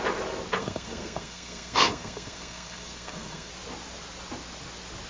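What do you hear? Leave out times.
Room sound of a seated congregation.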